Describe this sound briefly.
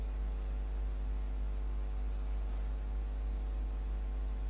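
Steady low electrical hum with a faint hiss and a few thin steady tones above it; nothing else happens.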